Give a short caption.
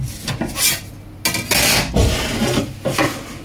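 Clear plastic set squares and a wooden ruler being slid across paper and set down on a drawing board.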